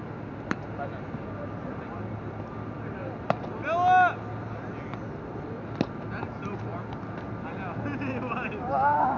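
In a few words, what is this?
shout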